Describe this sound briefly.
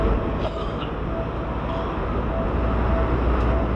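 Japanese level-crossing warning bell ringing in rapid, evenly repeated dings, over a steady low rumble.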